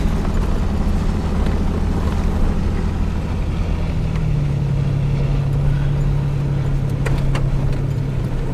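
Jeep Wrangler driving on a dirt track, heard from inside the cab: a steady engine hum under tyre and road noise. The engine note drops slightly about four seconds in.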